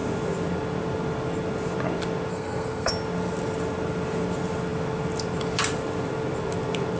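Steady low room hum with three light clicks on the workbench, the loudest about five and a half seconds in.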